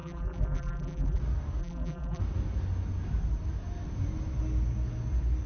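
Outdoor urban ambience: a steady low rumble, with no clear single event standing out.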